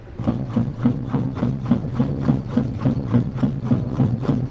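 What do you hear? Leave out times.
Sausage-stuffing machine running, pushing filling through its steel nozzle into a pig-intestine casing.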